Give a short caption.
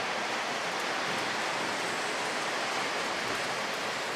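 O-gauge model coal train rolling on three-rail track: a steady whirring rush of metal wheels on the rails.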